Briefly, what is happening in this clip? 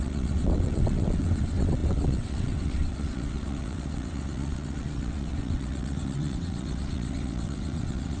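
Steady low mechanical hum.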